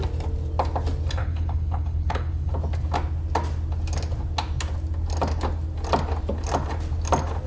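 Hand ratchet with a Torx T25 bit clicking in short, irregular runs as it backs out a screw, over a steady low hum.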